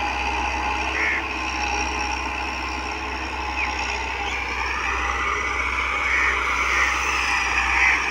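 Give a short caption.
Distant Massey Ferguson 385 tractor's four-cylinder diesel engine working under load while pulling an 11-tine cultivator: a steady drone whose pitch dips and rises slightly. A few short chirps sound over it.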